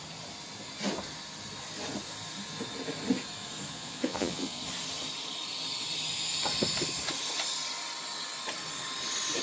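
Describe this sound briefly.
Soviet L-class steam locomotive (L-2180) standing with steam hissing from around its cylinders and driving wheels.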